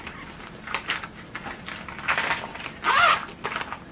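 A small clear vinyl pouch being zipped closed: a run of short scratchy zipper strokes with plastic crinkling, the loudest pull a little after three seconds in.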